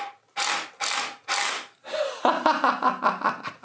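Makita DHR171 cordless rotary hammer with a long SDS-plus bit fitted, run in four short trigger bursts. From about halfway through there is a rapid mechanical ratcheting clatter.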